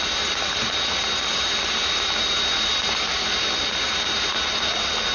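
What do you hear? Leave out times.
Steady hiss of steam escaping from a standing DT650-class steam locomotive, with a thin, steady high tone running through it.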